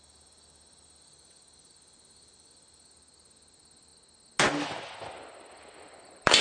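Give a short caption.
A single 5.56 rifle shot from a Rock River Arms AR-15 with a 16-inch 1-in-9 twist barrel.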